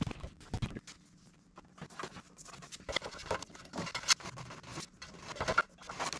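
Irregular handling noises: scraping, rustling and light knocks spread unevenly throughout, as things are handled close to the microphone.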